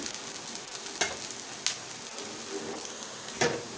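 Dosa batter sizzling steadily on a hot tawa, with three short clicks, the loudest near the end.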